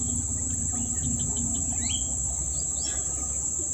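Steady high-pitched chorus of insects, crickets or similar, with a few short bird chirps over it, one rising about two seconds in.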